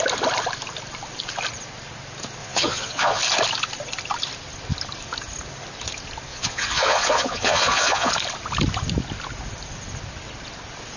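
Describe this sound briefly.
Shallow muddy water splashing and sloshing as bare hands grope through it and bare feet wade in it, in irregular bursts with quieter spells between.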